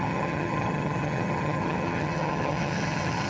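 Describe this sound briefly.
Small benchtop metal lathe running steadily, spinning a BMW M50B25 engine valve while a screwdriver blade scrapes the carbon deposits off the valve head.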